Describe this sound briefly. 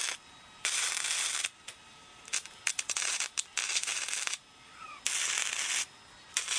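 Steel bolts clinking as they are handled.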